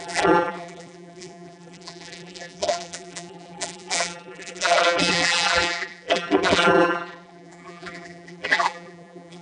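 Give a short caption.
Handling noise as the parts of a KitchenAid Fresh Prep slicer/shredder attachment are taken out of their box.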